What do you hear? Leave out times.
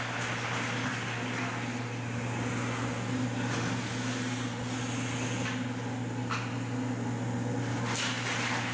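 Ice hockey play on a rink: skates scraping and sharp clacks of sticks and puck, scattered irregularly over a steady low hum and a background of spectator chatter.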